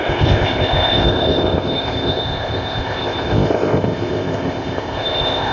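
Norfolk Southern diesel locomotives running as a train rolls down the grade, a steady low rumble with a thin high whine held over it.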